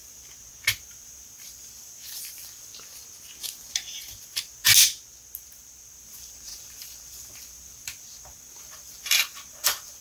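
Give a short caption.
Scattered small plastic clicks and snaps from a Transformers Studio Series 86 Ratchet action figure's joints and panels as gloved hands work them through transformation.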